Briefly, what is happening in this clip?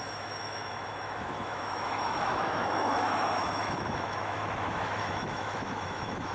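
Irish Rail 071 Class diesel-electric locomotive's EMD V12 engine working as it hauls a laden ore train, getting louder as it approaches.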